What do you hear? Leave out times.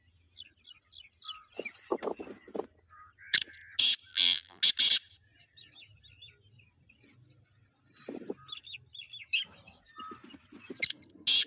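Black francolin (black partridge) calling.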